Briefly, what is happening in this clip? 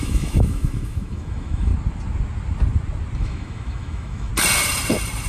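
Wind buffeting the phone's microphone in a steady low rumble.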